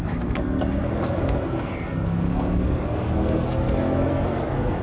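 A boat motor running steadily: a low hum that grows louder about two seconds in, with a few light knocks on the boat.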